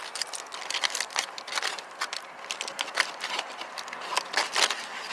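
Aluminium foil crinkling and crackling as a long knife saws through a cooked steak resting on it and scrapes the foil: a quick, irregular run of sharp clicks and rustles.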